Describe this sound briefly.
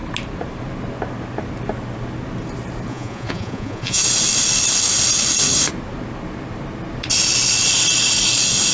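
Hissing spray from a handheld bottle with a green nozzle, aimed into a water tray. It comes in two bursts.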